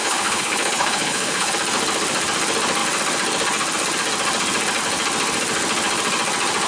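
Impact wrench hammering steadily on the axle nut of a lawn-tractor wheel, a fast, continuous rattling that holds without a break.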